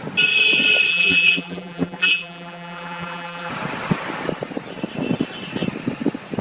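A horn sounds one long blast of about a second, then a short toot, over steady running noise from a moving vehicle with irregular knocks and clatter.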